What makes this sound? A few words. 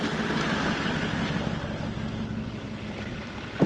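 wind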